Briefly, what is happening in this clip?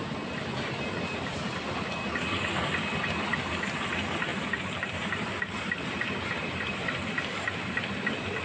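Automatic bottle filling and capping line running: a steady, dense mechanical clatter of the machine and of bottles jostling along the conveyor, with faint high whines.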